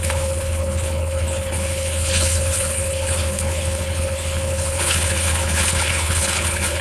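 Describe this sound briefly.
Bhakarwadi pieces deep-frying in hot oil.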